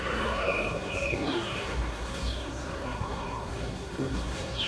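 Several faint, short chirps that fall quickly in pitch, spaced a second or two apart, from a small animal. At the very start, the end of a rooster's crow dies away.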